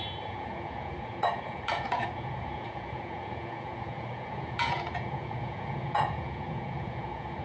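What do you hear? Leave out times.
Metal spoon clinking and scraping against a steel pan and a ceramic bowl as thick custard is spooned out: about ten short, sharp clinks at irregular spacing. A faint steady hum lies underneath.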